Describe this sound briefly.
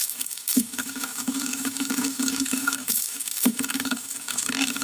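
A stick stirring wet plaster in a plastic tub: repeated scraping and sloshing strokes, with sharper knocks as the stick strikes the tub's sides.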